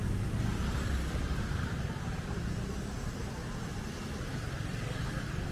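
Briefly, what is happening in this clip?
Street ambience: a steady rumble of road traffic with faint voices of passers-by.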